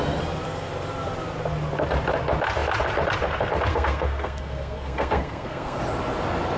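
Wheel loader's diesel engine running at a low, steady speed. About two seconds in comes a rapid series of sharp clattering knocks lasting about two seconds, and one more knock a second later.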